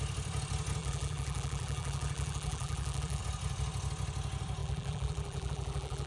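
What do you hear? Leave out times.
Moto Guzzi V85 TT's 853 cc air-cooled transverse V-twin idling steadily.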